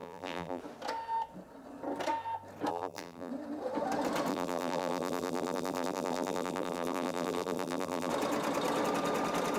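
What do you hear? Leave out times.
Singer EM9305 embroidery machine stitching out a design.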